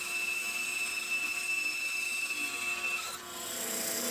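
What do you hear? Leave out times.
Bandsaw with a 1/4-inch blade running steadily while a small poplar block is fed through it to cut a curve.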